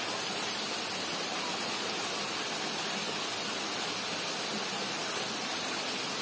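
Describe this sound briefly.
Small rocky waterfall: white water cascading down over boulders, heard up close as a steady, even rushing.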